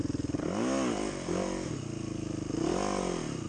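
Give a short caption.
Dirt bike engine at a quiet idle.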